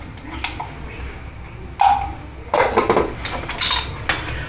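Light kitchen utensil clatter while seasoning a pan: a single sharp clink with a short ring about two seconds in, then a run of soft taps and scrapes.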